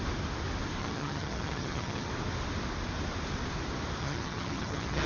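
Steady rush of falling water, an even hiss with no pitch to it, which steps up a little in loudness about five seconds in.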